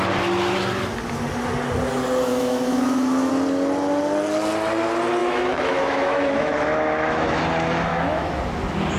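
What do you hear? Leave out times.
Ford Focus RS's turbocharged 2.3-litre four-cylinder engine being driven hard through the gears, its pitch climbing in each gear and dropping back at every upshift, again and again.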